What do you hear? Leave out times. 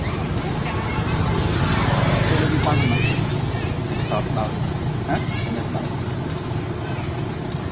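Indistinct background voices over a steady low hum.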